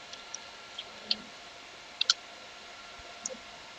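Computer keyboard keys pressed now and then: a handful of faint, separate clicks over near silence.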